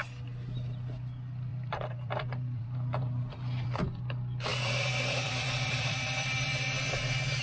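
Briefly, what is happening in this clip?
Power drill-driver running in two long bursts, backing out the screws of a plastic interior trim panel, with a few sharp clicks of handling between the bursts. A steady low hum runs underneath.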